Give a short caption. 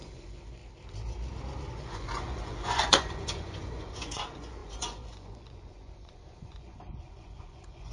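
A heavy machine's engine runs steadily under load while the building is torn down. Loud cracks and crashes of breaking structure come several times.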